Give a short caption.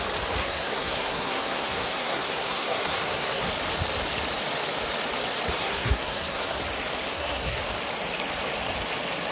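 Shallow, rocky river rapids rushing and splashing close by in a steady, even rush of water.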